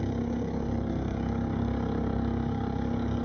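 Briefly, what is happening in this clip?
A small boat's engine running steadily under way.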